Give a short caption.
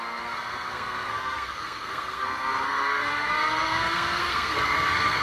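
Motorcycle engine heard from the bike.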